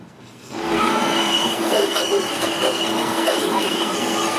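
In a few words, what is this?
bandsaw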